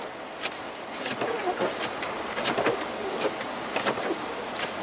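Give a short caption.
Inside a truck driving slowly through falling snow: steady engine and road noise, with irregular knocks as the windshield wipers sweep heavy, wet snow off the glass and clumps of snow hit the windshield.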